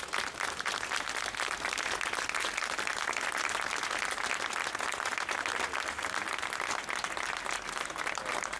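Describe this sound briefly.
Crowd applauding.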